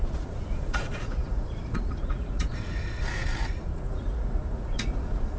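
A few light clicks and a short scraping rustle from hands working at a bench, with a low steady hum underneath.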